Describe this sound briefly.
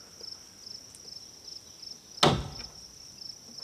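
Hammer blows on a wooden wall stud.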